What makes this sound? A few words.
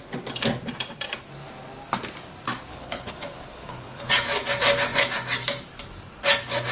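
metal file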